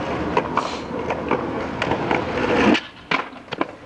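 Skateboard wheels rolling on rough asphalt, growing louder, then cutting off suddenly about three seconds in. Several sharp clacks follow as the board leaves him and hits the pavement in a bail.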